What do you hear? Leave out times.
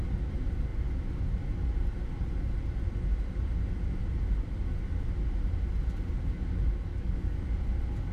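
Boeing 787 flight deck while taxiing: a steady low rumble of the engines at taxi power and the wheels rolling over concrete.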